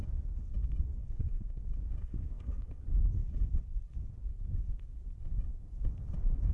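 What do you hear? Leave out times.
Wind buffeting the microphone in gusts: a low rumble that swells and drops unevenly.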